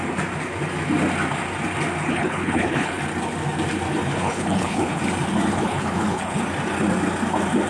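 An engine idling steadily.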